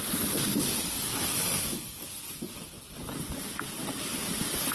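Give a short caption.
Rustling of long cut grass with scattered small crunches and clicks, as cattle graze and tear at a pile of fresh feed grass.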